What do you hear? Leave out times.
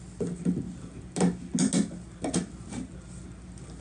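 Hands handling a plastic tub and prying off its snap-on lid: scattered taps and knocks.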